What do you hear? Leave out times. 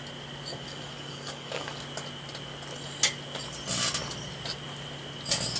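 Danby microwave oven running with a steady hum, while a black-light bulb inside arcs into plasma, giving irregular sharp crackles and several short buzzing bursts.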